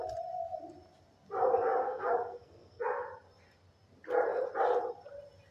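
Dog barking in a shelter's kennels, four bouts of drawn-out barks about a second or two apart.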